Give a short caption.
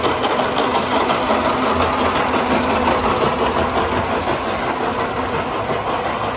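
Stanko 7A420 vertical slotting machine running.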